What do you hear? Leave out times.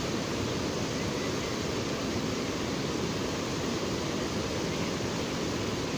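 Steady rushing of a wide, low waterfall, water pouring over several shallow rock ledges.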